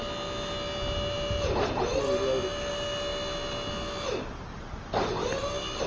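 Electric trailer winch whining steadily as it pulls a car body up a tilted trailer deck. It stops and restarts twice, about two seconds in and again just after four seconds, and its pitch sweeps down and back up each time it starts again.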